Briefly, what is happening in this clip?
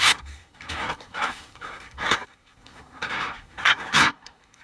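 Thin sheet-steel 36 mm drywall studs being handled and fitted into their tracks: a run of irregular light metallic clicks, knocks and scrapes.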